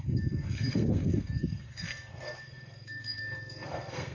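Cattle lowing: a low, rough call in the first two seconds, loudest about a second in, followed by a steady low drone.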